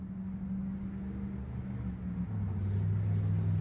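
A motor vehicle's engine running close by: a low steady hum that shifts lower and grows louder about halfway through.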